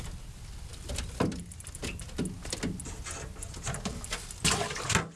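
A run of irregular knocks and thumps over a steady low rumble, with the loudest knocks about one and four and a half seconds in; the sound drops away shortly before the end.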